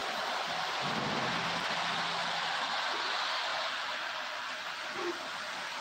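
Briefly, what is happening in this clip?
Steady outdoor hiss in snowfall.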